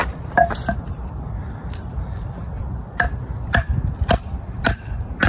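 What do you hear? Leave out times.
Wooden baton striking the spine of a D2-steel fixed-blade knife, driving it down to split a standing log.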